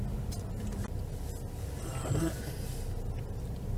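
Low, steady rumble of a car's engine and tyres, heard inside the cabin while driving slowly. A short, louder sound with a rising pitch comes about halfway through.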